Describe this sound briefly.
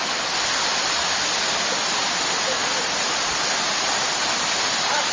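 Waterfall: falling water rushing with a steady, even noise.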